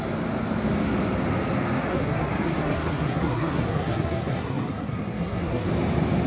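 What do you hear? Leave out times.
Busy road traffic: a tour bus's diesel engine running as it drives past, mixed with motorcycles and cars.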